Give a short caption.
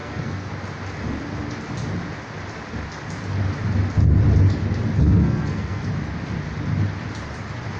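Steady heavy rain hissing on a corrugated roof, with scattered sharp drop ticks.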